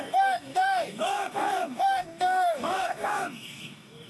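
A small group of men shouting slogans in chorus: a quick run of short, loud shouted cries, several a second, that die away shortly before the end.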